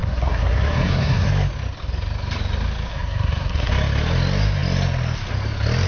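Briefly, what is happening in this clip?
Off-road 4x4 engine revving up and easing off unevenly, with scattered knocks and clatter.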